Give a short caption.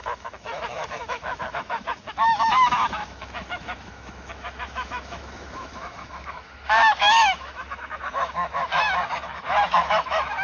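Domestic geese honking continuously, many calls overlapping.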